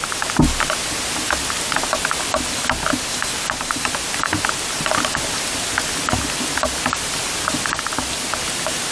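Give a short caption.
Muntjac deer feeding and stepping through grass: faint, irregular clicks, ticks and rustles with the odd dull thump, over a steady hiss.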